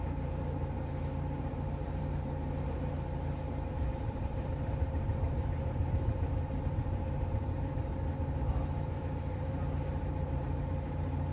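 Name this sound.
car engine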